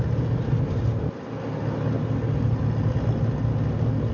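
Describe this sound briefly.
Mitsubishi 4D30 four-cylinder diesel engine of a jeepney running on the move.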